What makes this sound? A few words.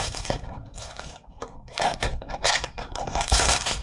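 card pack wrapper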